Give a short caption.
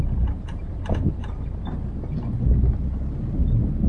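Military-style Jeep driving along a bumpy dirt forest track: a low engine and chassis rumble under constant rattling and knocking of the body and fittings.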